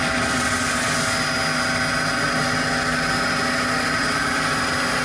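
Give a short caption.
Hydraulic vacuum cream mixer running: a steady mechanical hum made up of several constant tones.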